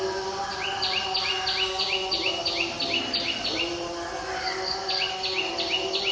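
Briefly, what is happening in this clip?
Outdoor ambience.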